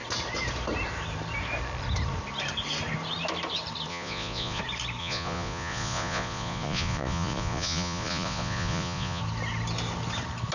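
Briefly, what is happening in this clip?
Scattered sharp clicks and knocks as the biplane's propeller and engine are pulled through by hand before starting, with birds chirping in the background and a low steady hum.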